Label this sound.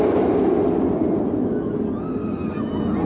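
roller coaster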